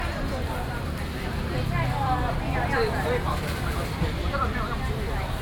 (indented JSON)
{
  "title": "Xinyuan St., East Dist., Hsinchu City - Outdoor traditional market",
  "date": "2017-08-26 09:21:00",
  "description": "in the traditional market, vendors peddling, Outdoor traditional market, Binaural recordings, Sony PCM D100+ Soundman OKM II",
  "latitude": "24.80",
  "longitude": "120.99",
  "altitude": "43",
  "timezone": "Asia/Taipei"
}